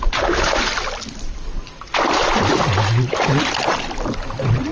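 Water splashing and churning at the surface as a giant snakehead (toman) strikes at a topwater propeller lure. The splashing comes in bursts, strongest from about two seconds in and again near the end.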